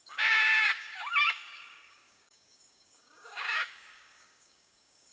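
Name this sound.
macaw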